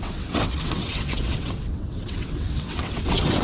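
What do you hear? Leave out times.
Thin plastic wrapping bag crinkling and rustling in irregular crackles as it is worked off a motorcycle helmet.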